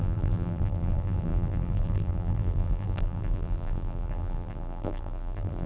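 1989 Mini's four-cylinder A-series engine running as the car drives, a steady low rumble with road noise, easing off a little about four and a half seconds in as the car comes to a junction.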